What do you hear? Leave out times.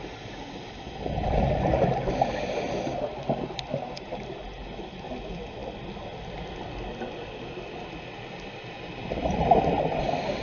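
A scuba diver breathing through a regulator, heard underwater.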